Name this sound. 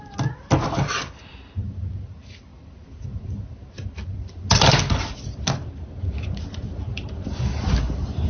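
adhesive tape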